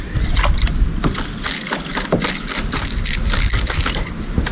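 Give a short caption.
Irregular light clicks and small metallic rattles, in clusters, over a low rumble: fishing tackle being handled aboard a kayak.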